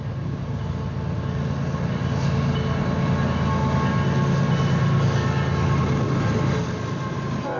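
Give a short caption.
Diesel locomotives of a freight train, led by a GE ES44C4, passing close with the engines running loud.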